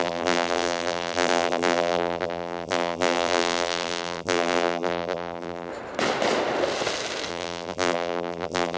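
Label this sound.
fireworks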